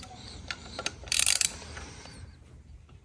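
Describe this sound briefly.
Small hand ratchet with a bit clicking in short bursts as screws are snugged down, with pauses between the strokes.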